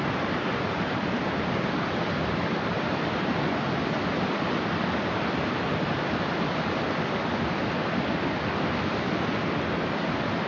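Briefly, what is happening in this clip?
Steady, even rush of a small mountain creek cascading among rocks.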